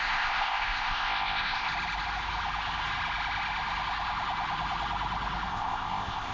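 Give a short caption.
Emergency-vehicle siren sounding with a rapid warble, loud and steady, over the low rumble of traffic.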